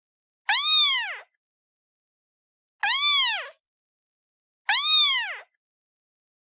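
Cat meowing three times, about two seconds apart. Each meow rises and then falls in pitch, and all three have the same shape, as if one meow recording is being repeated. There is dead silence between them.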